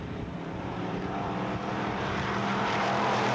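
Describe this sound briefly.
Engines of two dirt drag racers, a jeep-type vehicle and a buggy, running flat out in a drag race, growing steadily louder as they approach.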